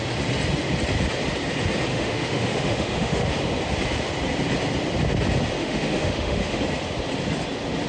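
Freight train of tank wagons rolling past, a steady rumble and rattle of wheels on the rails, with one sharper knock about five seconds in.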